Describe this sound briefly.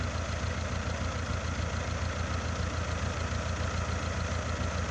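Tractor engine running steadily under load as it pulls a plough and harrow through the soil.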